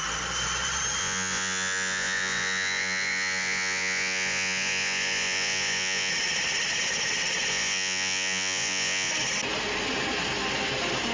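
Single-engine turboprop starting up, its turbine whine climbing steadily in pitch as the engine spools up, with engine noise underneath. About nine and a half seconds in, the high whine cuts off abruptly, leaving a steady engine running sound.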